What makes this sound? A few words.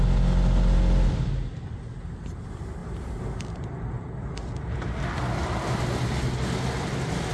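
car wash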